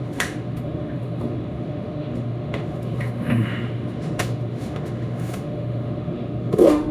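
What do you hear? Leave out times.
Plastic water bottle handled while drinking: scattered light clicks and crinkles.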